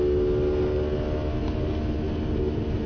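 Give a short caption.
Aprilia Tuono V4's V4 engine running under throttle while riding at speed. The engine note eases off slightly.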